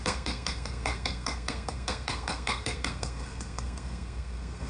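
One person clapping lightly and quickly, about five soft claps a second, stopping about three seconds in.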